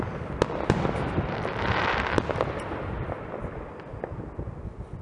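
Fireworks going off across a wide area at once: a continuous din of distant bangs with sharp nearer cracks. A hissing crackle swells about one and a half seconds in, then the bangs thin out and grow quieter toward the end.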